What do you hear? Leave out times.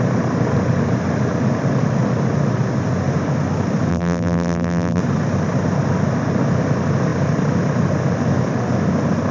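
Boeing B-29 Superfortress's Wright R-3350 radial engines running steadily on the ground, a loud, even engine-and-propeller noise with no change in speed.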